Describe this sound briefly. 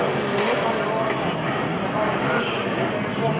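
Several pre-1975 classic banger racing cars' engines running together, many overlapping engine notes rising and falling as the cars rev and ease off around the oval.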